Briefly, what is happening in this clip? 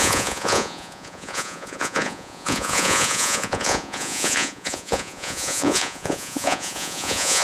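Thin cereal-box cardboard being slid and shifted on a Carl paper trimmer and cut with its sliding blade: several separate scraping rustles with sharp clicks in between.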